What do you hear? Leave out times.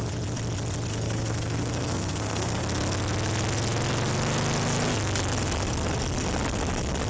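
Harley-Davidson Sportster Seventy-Two (XL1200V) 1200 cc V-twin idling at a stop.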